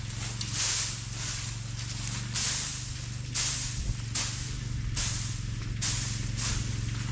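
Dry hay rustling and swishing as a hay fork lifts and tosses it onto a haycock, in repeated swishes about once a second, over a steady low engine hum.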